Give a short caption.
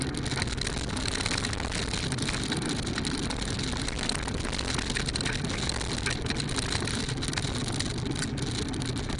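Steady, loud rumble of wind and vibration on a bike-mounted camera as a mountain bike rolls fast over a rough dirt trail, broken by frequent small knocks and rattles from bumps.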